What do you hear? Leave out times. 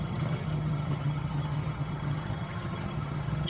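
Steady wind rumble on the microphone of a moving bicycle, with a motorcycle passing close alongside.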